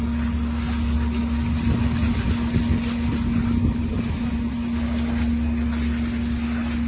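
An engine running steadily, a constant hum over a low rumble, a little louder and rougher between about one and a half and three and a half seconds in.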